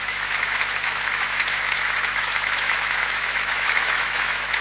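Studio audience applauding: a dense, even patter of many hands clapping, easing off slightly near the end.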